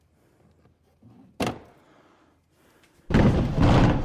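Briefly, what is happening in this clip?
Plastic clips on a CFMOTO ATV's plastic body panel being pried loose with a screwdriver.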